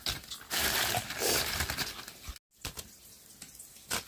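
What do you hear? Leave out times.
Fresh green vegetable stems snapped and leaves stripped by hand while the vegetables are picked over.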